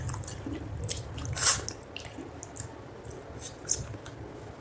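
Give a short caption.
Close-up wet chewing and mouth smacking of hand-eaten rice and fish curry: many short, sticky clicks and squelches.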